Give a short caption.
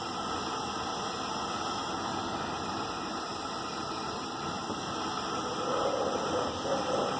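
Gas welding torch flame hissing steadily as it heats a metal lota (water pot) to join it.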